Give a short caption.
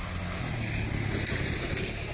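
A low, steady engine hum.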